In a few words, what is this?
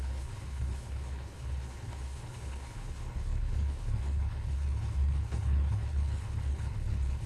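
door knock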